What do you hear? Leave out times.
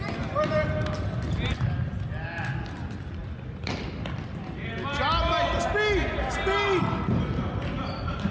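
Futsal ball being kicked and bouncing on a hard gym floor, in scattered thuds, under bouts of calling and shouting voices that carry through the gym.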